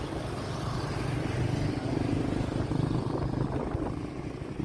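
Engine and road noise of vehicles in busy road traffic, a steady low hum that swells louder through the middle.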